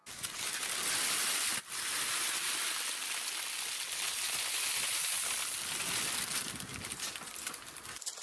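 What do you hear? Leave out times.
Car tyre rolling over and crushing plastic snack packets and a bag of puffed corn snacks: a loud, dense crackling and crunching of crinkling plastic and breaking snacks.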